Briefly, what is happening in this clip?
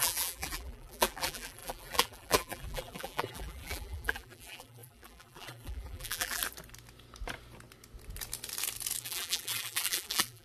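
Shrink-wrapped Magic: The Gathering Double Masters VIP pack being opened by hand: the plastic wrap crinkles and tears in irregular bursts of crackling, with rustling of the packaging in between.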